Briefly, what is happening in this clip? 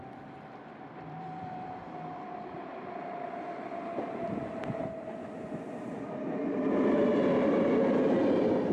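Double-deck electric passenger train approaching and running through the station, with a slowly falling whine as it nears.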